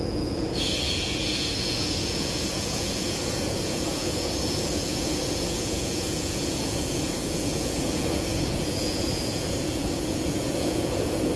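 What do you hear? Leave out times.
MTR M-Train electric multiple unit running between stations, heard from inside the carriage: a steady rumble of wheels on rail.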